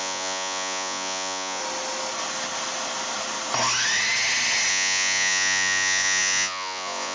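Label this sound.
miter saw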